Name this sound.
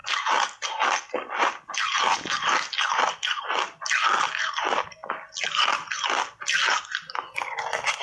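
ice chewing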